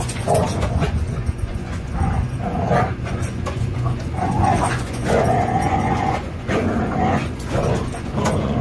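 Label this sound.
dog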